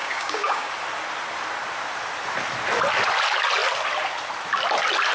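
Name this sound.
water splashing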